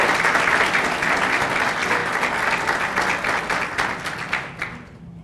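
Audience applauding, with a whoop of cheering at the start; the clapping fades out about four and a half seconds in.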